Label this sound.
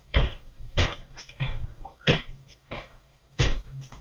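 footsteps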